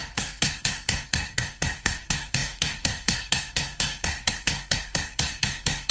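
Ball peen hammer striking the edge of a hand-forged sickle blade on a peening anvil made from an old sledgehammer head: a steady, quick run of light blows, about five a second, each with a short metallic ring. The blows are peening, thinning the cutting edge and drawing metal out to it before honing.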